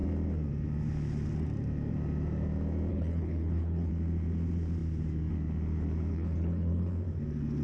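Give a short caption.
Single-cylinder trail bike engine running under way, heard from the bike itself. The engine note rises and falls with the throttle.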